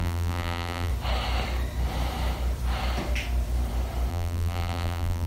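JCPenney ceiling fan running, its spinning blades giving a faint, even, rapid low pulsing of moving air, with soft breath-like rushes of noise every second or so.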